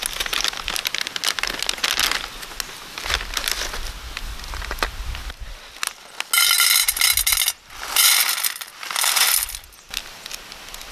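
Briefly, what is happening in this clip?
Close-up camp-cooking sounds over a portable butane stove.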